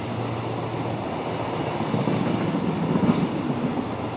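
Container wagons of a freight train rolling past on the rails: a steady rumble of wheels on track that grows louder about one and a half seconds in and then eases off.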